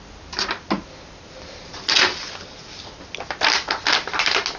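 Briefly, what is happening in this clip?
A sheet of paper crackling and flapping as it is waved about and batted at by a kitten.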